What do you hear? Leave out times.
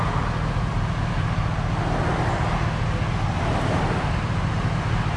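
Traffic sitting in a queue: a steady low engine hum from the idling pickup truck stopped just ahead.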